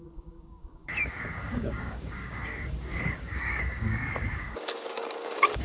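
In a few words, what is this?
bird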